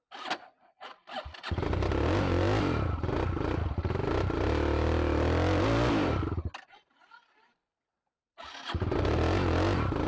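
Dirt trail bike engine: a few sharp clicks, then the engine runs loudly about one and a half seconds in, revving unevenly for about five seconds before cutting off abruptly. After a short pause it runs loudly again near the end and stops just as suddenly.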